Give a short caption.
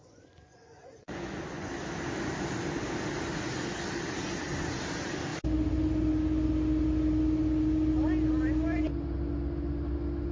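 Steady engine and road rumble with a constant hum inside a moving passenger vehicle.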